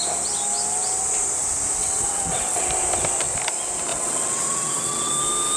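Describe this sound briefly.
Brushless electric motor and 13-inch propeller of a Skywing Sbach 342 EPP RC aerobatic plane whining in flight.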